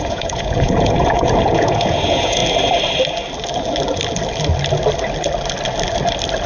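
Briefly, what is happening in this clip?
Scuba diver breathing through a regulator, heard underwater.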